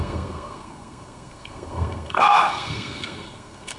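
A man sipping stout from a pint glass, then one short, breathy exhale about two and a half seconds in, as he swallows and tastes it.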